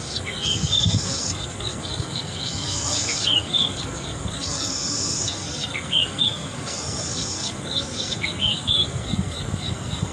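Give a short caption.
Golden-headed cisticola singing.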